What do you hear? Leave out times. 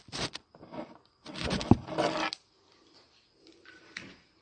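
Handling noise from a phone being set in place: fingers rubbing and scraping against the phone and its microphone in a few bursts of rustling, with near quiet between them.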